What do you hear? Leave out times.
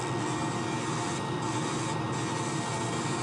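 Wood lathe spinning a laser-cut segmented wood pen blank, hardened with CA glue, at about 2,600 RPM while a skew chisel shaves it down. A steady cutting hiss runs under a constant high whine.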